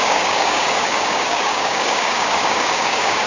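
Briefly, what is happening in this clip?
Heavy downpour of rain pouring steadily onto a shade net and a parked car, an even unbroken hiss.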